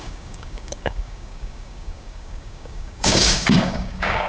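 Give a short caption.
Hunting rifle shots fired at a fox.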